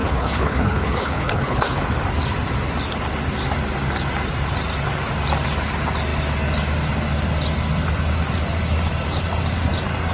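Airbus A319 jet engines running at taxi power, a steady low rumble. Over it, birds chirp repeatedly with short, high calls that fall in pitch.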